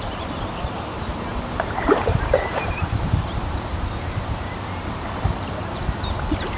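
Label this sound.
fish splashing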